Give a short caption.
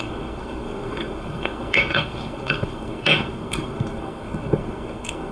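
Eating sounds: chewing with soft wet mouth clicks, and a few sharp clicks and taps as a spoon works in a glass dish of curry and rice.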